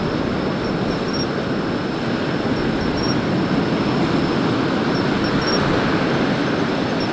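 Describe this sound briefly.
Sea surf washing onto a beach.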